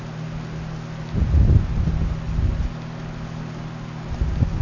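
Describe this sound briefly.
Steady low hum of the recording's microphone background.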